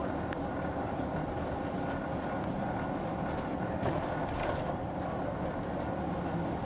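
Inside a moving bus: steady engine and road rumble with a faint steady whine, light clicks and rattles, and a slightly louder stretch about four seconds in.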